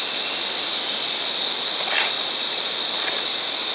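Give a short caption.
Steady high-pitched chorus of night insects.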